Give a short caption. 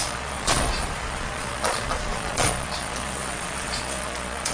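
Light plastic clicks and knocks from an X-Shot Insanity Mega Barrel toy dart blaster being handled.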